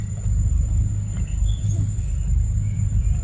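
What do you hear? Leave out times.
Forest ambience: a thin, steady, high insect drone with scattered short bird chirps over a low rumble.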